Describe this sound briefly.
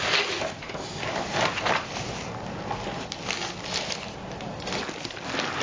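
Cardboard box flaps and white foam packing blocks being handled: irregular rustling, scraping and creaking as the box is opened and its contents are lifted out.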